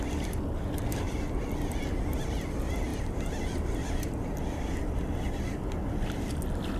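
Wind buffeting the microphone as a steady low rumble, with faint scattered clicks from a baitcasting reel being cranked.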